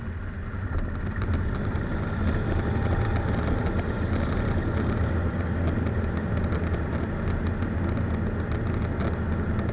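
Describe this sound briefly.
Land Africa STOL ultralight's engine and propeller running, with wind rush over the wing-mounted camera.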